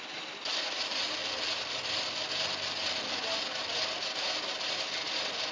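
Steady hiss from a charcoal skewer grill with skewers of curry fish-paste balls over the coals, starting abruptly about half a second in.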